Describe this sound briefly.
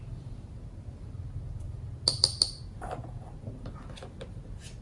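Small plastic glitter pot handled over the slime.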